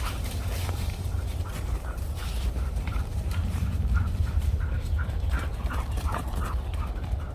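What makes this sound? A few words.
dog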